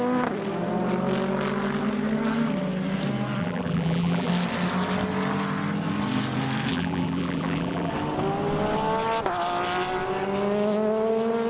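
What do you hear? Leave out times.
IMSA prototype and GT race cars accelerating one after another, their engines climbing in pitch and dropping sharply at each upshift, with several cars overlapping.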